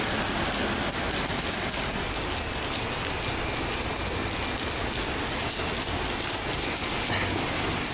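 Heavy rain pouring onto a wet street and pavement, a steady hiss, with a few short high-pitched chirps through the middle.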